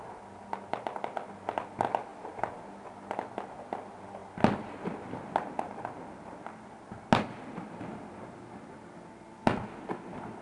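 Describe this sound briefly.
Aerial fireworks shells bursting in the distance.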